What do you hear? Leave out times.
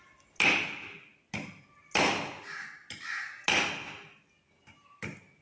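Meat cleaver chopping a cow's leg bone on a wooden stump block.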